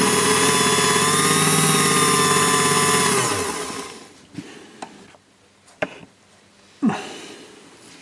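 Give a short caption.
Small belt-driven watchmaker's lathe running at steady speed with a whine, turning a brass clock wheel's arbor while the stub of a broken pivot is cleaned off its shoulder.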